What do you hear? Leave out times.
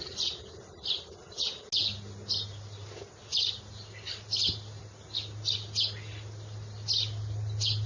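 A sparrow chirping.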